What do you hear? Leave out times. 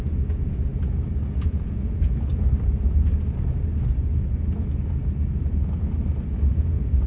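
Steady low rumble of an Airbus A350-900 cabin while taxiing, the jet engines and airframe droning with a faint steady hum above.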